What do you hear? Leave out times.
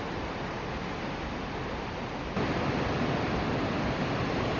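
Ocean surf: waves breaking and washing as a steady rush of water, with wind buffeting the microphone.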